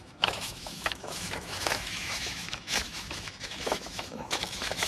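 Sheets of painted paper rustling as they are handled and spread out on a table, with a few sharp taps.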